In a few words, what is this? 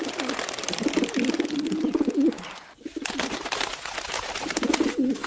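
pigeon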